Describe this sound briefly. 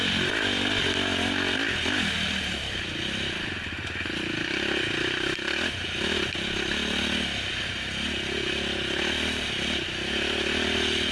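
Dirt bike engine revving up and down as it is ridden hard over rough ground.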